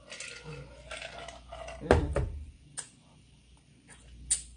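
A person drinking from a glass mug and swallowing, with a dull knock about two seconds in and a few short sharp clicks after it.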